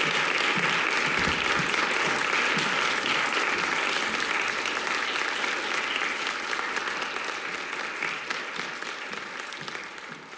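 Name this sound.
audience applause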